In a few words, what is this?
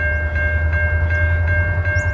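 level crossing bell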